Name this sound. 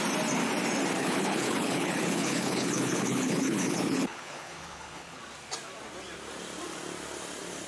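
ambient noise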